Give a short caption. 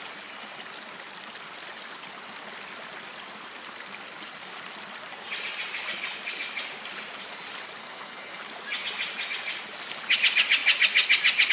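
Small songbirds singing in rapid, high trills, in a few bursts over a steady hiss.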